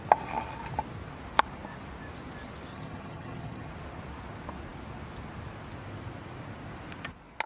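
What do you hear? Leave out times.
Knife chopping on a wooden chopping board, plausibly garlic cloves. A few separate cuts come first.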